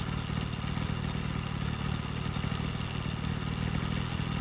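A 100cc two-stroke bicycle engine running steadily at a constant speed, driving the rear wheel through its chain.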